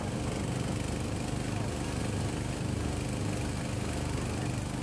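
A small boat's engine running steadily at constant speed, loud and close.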